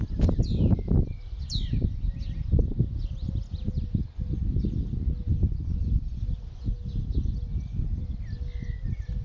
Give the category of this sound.
Soundscapes > Nature